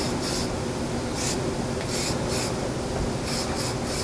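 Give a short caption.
Aerosol spray-paint can hissing in many short, faint bursts with brief gaps between them, over a steady low hum.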